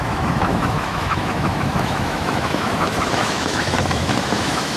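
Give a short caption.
Wooden dog sled running over snow behind a dog team: a steady scraping hiss of the runners with a low rumble and scattered small knocks and creaks.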